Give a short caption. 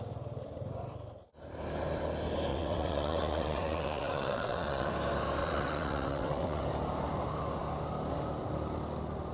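Motorcycle engine running at a steady speed while riding, under steady wind and road noise.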